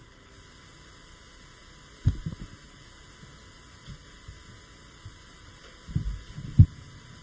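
Low thuds and bumps picked up by the lectern microphone as people move at the stand: a cluster about two seconds in and another near seven seconds, ending in one sharp knock. Underneath runs a steady mains hum.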